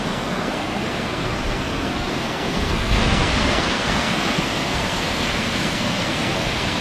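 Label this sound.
waterfall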